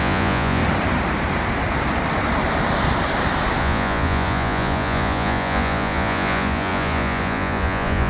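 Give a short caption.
Rough sea surf breaking and washing over a rock breakwater: a continuous rushing wash that swells louder now and then as waves crash on the rocks.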